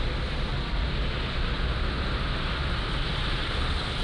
Sanmin Rd., Changhua City - In the Plaza
In the Plaza, Traffic sound, fountain